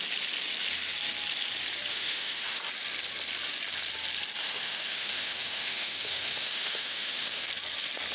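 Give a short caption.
Chicken pieces sizzling steadily as they sear in oil in a nonstick frying pan, with a few sharp clicks of metal tongs against the pan as the pieces are turned.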